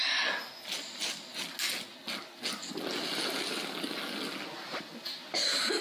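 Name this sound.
drinking straw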